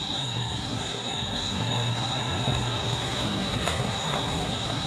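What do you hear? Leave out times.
Steady high-pitched chirring of night insects, with a faint even pulsing above it, and a few faint clicks scattered through.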